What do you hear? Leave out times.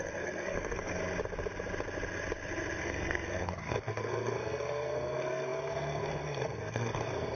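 Motorcycle DOHC engine pulling away slowly, its pitch rising gradually.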